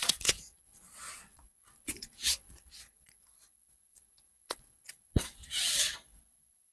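Paperback books sliding and rubbing against one another and the metal shelf as a hand pushes them along, with scattered sharp taps and knocks. The loudest knock comes about two-thirds of the way through.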